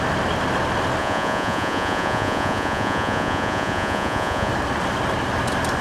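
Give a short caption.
Steady, loud vehicle noise, an unbroken rumble with hiss that neither rises nor falls.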